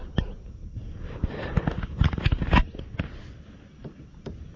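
Scattered clicks and knocks, the loudest about three seconds in, over a faint rustle.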